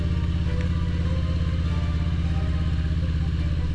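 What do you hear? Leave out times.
Harley-Davidson Road Glide's V-twin engine running steadily on the move, with wind rush over the microphone.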